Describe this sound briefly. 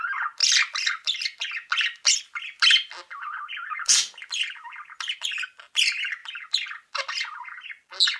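Budgerigars chattering and warbling almost without a break.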